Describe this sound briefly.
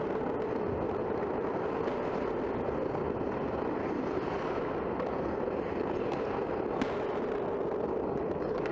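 Loud, continuous crackling noise of an ice hockey game as heard close to the net: skates cutting the ice and sticks working the puck.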